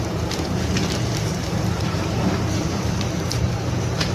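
Whole spices and grated coconut dry-roasting in a pan, giving a few faint, scattered crackles over a steady low hum.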